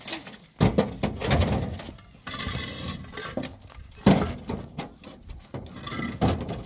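Hollow concrete blocks knocking and scraping against one another and the truck bed as they are unloaded and stacked on the ground, with a few sharp knocks, the loudest about four seconds in.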